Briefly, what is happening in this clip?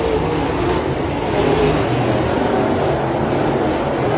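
A pack of dirt late model race cars running laps on a dirt oval, their V8 engines blending into a loud, steady drone.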